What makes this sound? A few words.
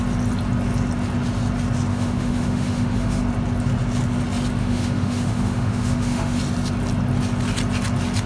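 sugar in oil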